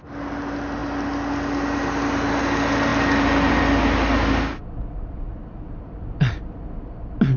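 A car driving past: a steady rush of engine and road noise that swells over about four seconds and then cuts off sharply. Then a man coughs three times, short and sharp.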